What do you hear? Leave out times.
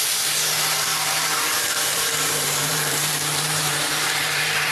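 N-scale KATO KiHa 58 diesel railcar model running on KATO Unitrack laid on 3 mm cork sheet: a steady motor hum under the rattle of wheels on the rails.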